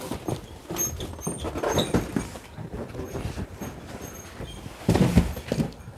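Cardboard cartons of instant noodles being handled, knocking and thudding as they are passed down from a truck and set down, with a louder thump about five seconds in.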